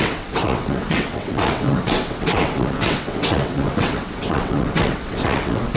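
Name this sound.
shoe tapping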